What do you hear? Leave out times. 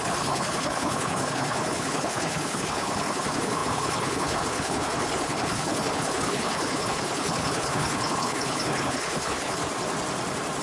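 Industrial embroidery and sewing machines running together on a factory floor: a steady mechanical din with a fast, even rattle of needle strokes.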